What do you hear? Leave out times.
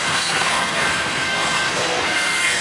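Freight train of covered hopper cars rolling steadily past close by: steel wheels running on the rail, with a continuous high-pitched wheel squeal over the rolling noise.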